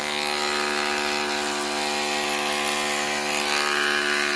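Corded electric hair clippers running with a steady buzzing hum as they cut through a man's hair.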